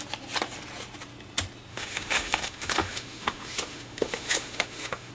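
Irregular small clicks and rustles of plant stems and small pots being handled and set down on a windowsill.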